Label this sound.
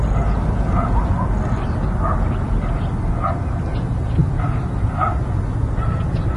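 dog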